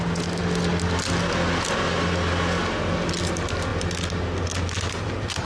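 Scattered crinkles and clicks of a small plastic seasoning packet being handled and picked open, over a steady low hum.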